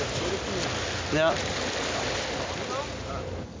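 Steady wash of wind and water around a motorboat lying on the lake, dipping slightly near the end.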